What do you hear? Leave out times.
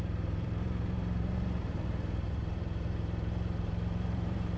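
Honda X-ADV 750's parallel-twin engine running under way, heard from a camera on the bike.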